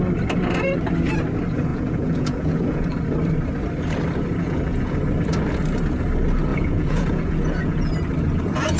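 Safari jeep's engine running low and steady as it creeps along a dirt track. A bird calls several times in quick succession about a second in, and a louder, sharp sound comes right at the end.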